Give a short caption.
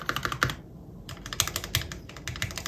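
Steady typing on a Tofu 65 mechanical keyboard fitted with double-shot PBT keycaps and stabilisers greased with dielectric grease.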